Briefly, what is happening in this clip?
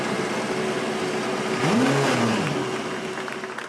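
BMW M8 GTE race car's twin-turbo V8 running at idle on its first-ever fire-up.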